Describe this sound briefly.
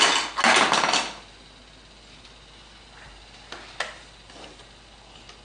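Hard plastic toy knocking and clattering against a refrigerator door in several bursts.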